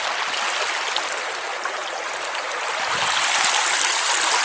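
Shallow creek water running over rocks, a steady rushing babble that grows a little louder in the second half.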